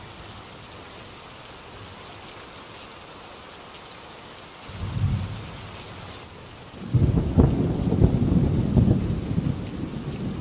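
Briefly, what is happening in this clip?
Steady rain falling.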